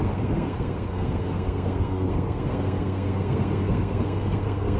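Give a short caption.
Kawasaki ZZR-1200's inline-four engine running at a steady cruise, with wind buffeting the camera microphone.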